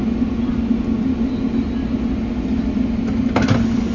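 Steady machine hum of shop kitchen equipment, with a brief knock near the end.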